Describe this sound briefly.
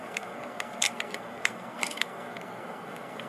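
Plastic LEGO bricks clicking.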